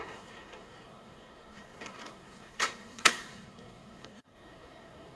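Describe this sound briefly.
Sharp clicks and clanks from the sheet-steel case of a Hikvision DVR as it is unscrewed and its cover taken off. About seven separate knocks come at irregular intervals.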